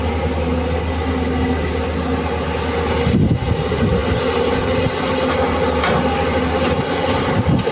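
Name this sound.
excavator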